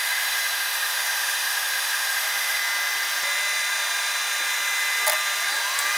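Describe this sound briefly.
Homemade laser powder-bed metal 3D printer running a print: a steady machine whir with several held high tones, hiss and a few faint clicks.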